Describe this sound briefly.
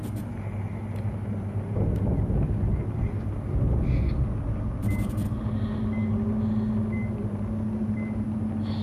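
Low, steady rumbling drone of a horror-film room ambience.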